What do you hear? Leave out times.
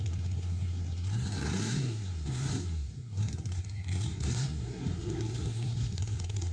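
Drag race car engines idling with a steady low rumble.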